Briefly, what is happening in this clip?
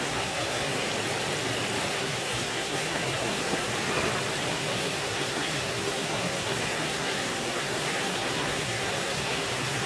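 Steady rush of flowing water, an even noise that does not change.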